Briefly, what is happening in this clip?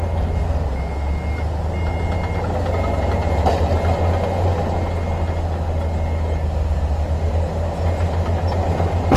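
Heavy earthmoving machine's diesel engine running steadily.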